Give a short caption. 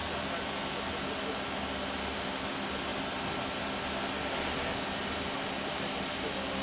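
Hartford HEP-2150 CNC bridge mill running under power: a steady, even rushing noise with a low hum underneath, unchanging throughout.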